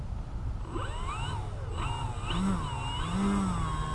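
Electric motor and propeller of an Arrows Husky RC plane spinning up about a second in. Its whine rises and falls with short bursts of throttle, then holds a steady pitch near the end as the plane starts to taxi. A steady low rumble runs underneath.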